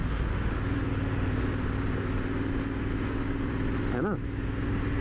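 Royal Enfield Interceptor 650's parallel-twin engine, with aftermarket exhausts, running steadily under way over wind rush. A short spoken word cuts in near the end.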